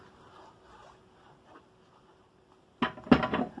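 Near-quiet for about three seconds, then a short flurry of stiff cardstock clicks and taps about three seconds in, the sound of a black card panel being handled and pressed down onto the paper box on a glass cutting mat.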